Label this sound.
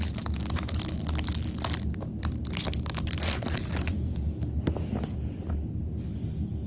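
foil wrapper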